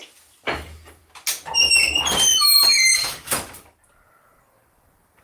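Old wooden cabin door being handled: a few knocks and thunks, then a loud, high squeaking creak of the hinges lasting about two seconds, bending in pitch.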